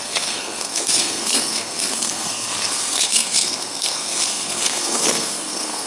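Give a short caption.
Red Devon cattle tearing and chewing grass at close range.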